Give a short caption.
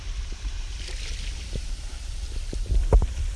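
Small waves washing onto a pebble and sand shore, the hiss swelling and fading with each wave.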